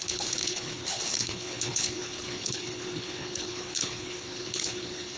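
Irregular sharp little snaps of small high-voltage sparks jumping between a fingertip and a homemade negative ion generator, over a faint steady hum.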